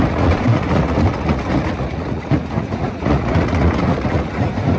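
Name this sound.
rock crusher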